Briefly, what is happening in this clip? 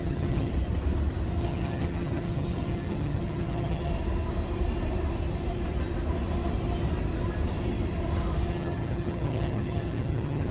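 Freight cars of a long mixed freight train rolling past: a steady rumble of steel wheels on the rails, with clicking over rail joints.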